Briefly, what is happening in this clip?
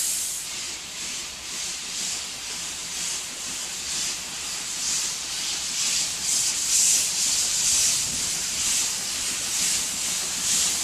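Steam locomotive venting steam with a loud, steady hiss.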